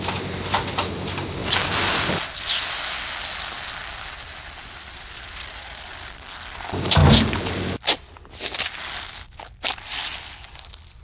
Stabbing, Cutting, and spurting artery
Stabbing, cutting, and spurting blood,
stabbing, cutting